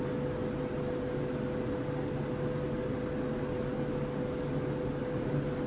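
Steady background hum with a constant mid-pitched tone running underneath, unchanging throughout; no distinct stitching or handling sounds stand out.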